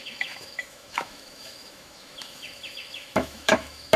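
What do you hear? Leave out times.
Repeated hard strikes of a hand tool on wood.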